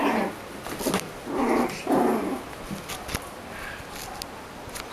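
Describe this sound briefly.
Chihuahuas play-fighting.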